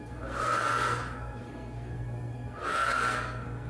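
A woman's forceful breathing during a resistance-band tricep press: two airy exhales about two seconds apart, in time with the repetitions.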